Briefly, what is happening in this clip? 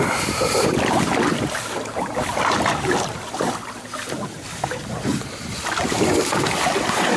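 Wind on the microphone and sea noise aboard a small fishing boat, with water washing against the hull and scattered short clicks and knocks.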